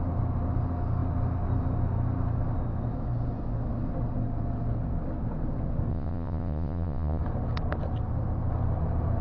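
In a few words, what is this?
truck engine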